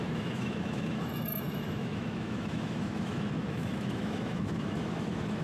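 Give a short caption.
Vespa scooter engine running steadily at low speed, a continuous low rumble.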